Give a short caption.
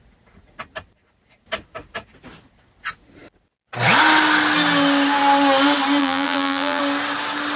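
A handful of light clicks and taps from a marking tool against the aluminium centering bar.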